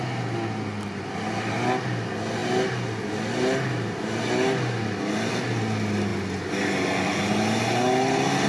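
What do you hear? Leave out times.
UAZ Patriot's engine revving up and down over and over as the SUV churns through a deep mud rut with all its differentials locked, wheels spinning and throwing mud and water.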